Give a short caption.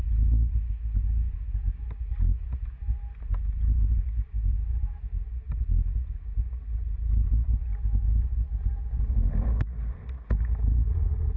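Conveyor-belt boat lift carrying a kayak uphill, a loud low rumble with scattered clicks and knocks.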